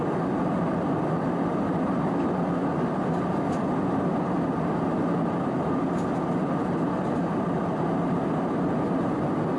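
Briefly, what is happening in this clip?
Steady cabin noise of an Airbus A320-216 at cruise: an unchanging rush of airflow over the fuselage mixed with the drone of its CFM56 engines, with a faint steady tone above it.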